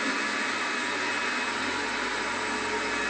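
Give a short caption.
Steady whirring of a running electric motor, even in level, with a faint steady hum in it.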